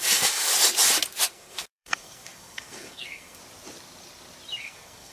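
Hands rustling and scraping against parts in an engine bay, loud for about a second and a half, then a brief dropout; afterwards a faint background with two short high chirps.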